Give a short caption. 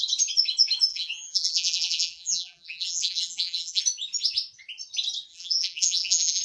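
Caged European goldfinch singing excitedly: long runs of rapid, high notes and trills, in several bouts broken by short pauses.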